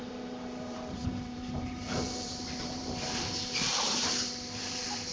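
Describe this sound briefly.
Armour 220 injection moulding machine running with a steady hum.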